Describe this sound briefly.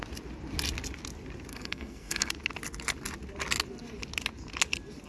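Irregular crackling and clicking of a plastic Whiskas wet-food pouch being handled and squeezed, while a cat chews the food chunks off the ground.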